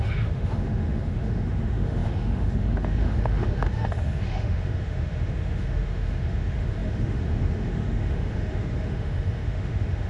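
Road noise heard inside a moving car: a steady low rumble of tyres and engine at road speed, with a faint steady tone running under it.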